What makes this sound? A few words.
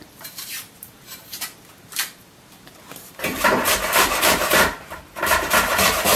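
grater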